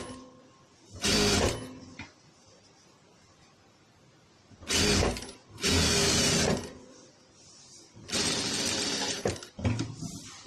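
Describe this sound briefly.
Electric domestic sewing machine stitching in several short bursts with pauses between, the last run quieter, as it tacks sheer organza sari fabric down onto a cushion cover.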